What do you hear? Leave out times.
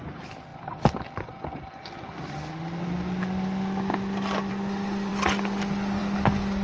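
Honda Amaze sedan creeping over loose stones: gravel crunching and scraping under the tyres with many sharp cracks of stones.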